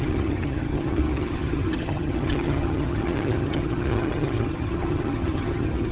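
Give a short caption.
Mountain bike riding down a dirt trail: a steady buzz from the rolling bike.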